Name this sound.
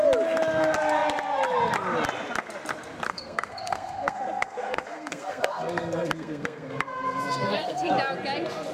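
cheering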